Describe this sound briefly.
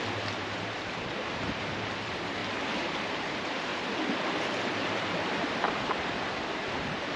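Fast, churning river water rushing below a dam, a steady even roar.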